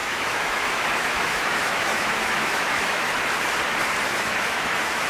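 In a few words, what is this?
applause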